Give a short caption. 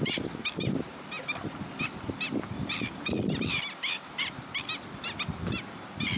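Cormorant colony with black-winged stilts calling.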